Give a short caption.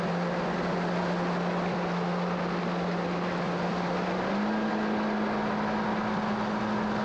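Kawasaki SX-R 1500 stand-up jet ski's four-cylinder four-stroke engine running steadily under way.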